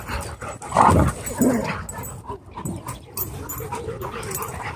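Dogs playing rough, with one loud dog vocalization about half a second in and a shorter one soon after, amid scuffling.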